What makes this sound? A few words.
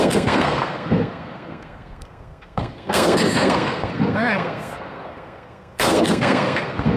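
rifle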